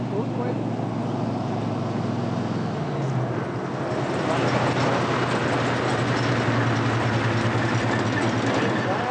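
Pickup truck engine running steadily as it drives along a dirt road, its note stepping up slightly about two and a half seconds in, with rough tyre and road noise building after that. Voices come in near the end.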